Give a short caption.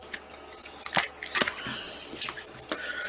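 Trading cards and clear soft plastic card sleeves being handled: faint plastic rustling with a few sharp clicks as a card is slipped into a sleeve and stacked with other sleeved cards.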